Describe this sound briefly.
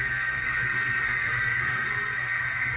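HO-scale model of a Pan Am Railways SD40-2 diesel locomotive running slowly along the track, giving a steady whine and hum that stays even throughout.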